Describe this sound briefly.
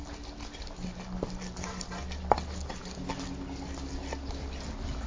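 Stone pestle (ulekan) grinding and pounding chilies, shallots, garlic and candlenuts in a stone mortar (cobek): irregular scraping with frequent sharp knocks of stone on stone as the spice paste is crushed.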